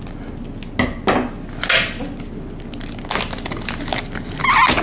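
Plastic shrink wrap being cut with scissors and peeled off a boxed card set by hand: scattered crinkles and crackles. There is one sharp crackle about one and a half seconds in and a longer rustle near the end.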